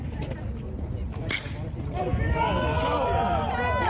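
Baseball bat striking a pitched ball: one sharp crack about one and a half seconds in, the hit of a home run. Shouting and cheering from players and spectators rise right after.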